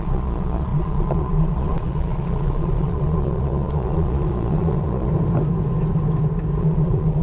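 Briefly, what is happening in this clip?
Wind buffeting the microphone of a GoPro Hero5 Session on a road bike riding at speed: a loud, steady low rumble.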